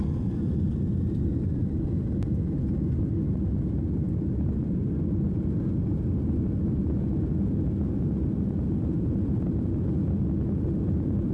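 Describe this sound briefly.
Jet airliner's engines and cabin noise heard from a window seat over the wing as the plane taxis: a steady low rumble.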